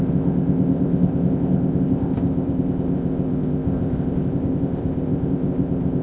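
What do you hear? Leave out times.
Jet airliner cabin noise during the climb after takeoff: a steady, even low rumble of the engines and rushing air, with no change in pitch or loudness.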